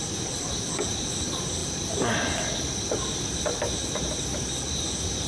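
Night insects, likely crickets, chirping in a steady high-pitched chorus with a slight pulse. A few light clicks and a brief rustle around the middle.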